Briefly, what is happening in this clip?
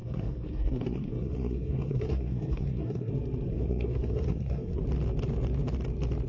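Riding noise from a road bike moving along an asphalt lane.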